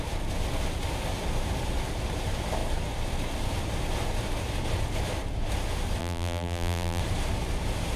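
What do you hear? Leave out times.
Steady noise inside a Citroën Jumper van's cab at motorway speed in a heavy downpour: rain on the body and windscreen and tyres running through water on the road, over a deep rumble.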